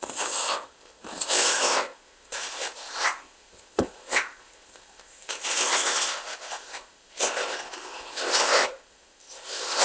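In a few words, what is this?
trowel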